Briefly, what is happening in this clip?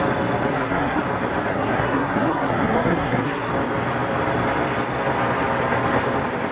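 A steady, low engine hum that holds level throughout, with no sudden sounds.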